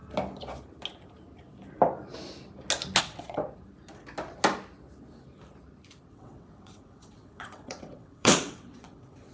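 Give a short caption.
Scattered clicks, taps and brief rustles of small objects being handled in a small room, irregular and spaced out.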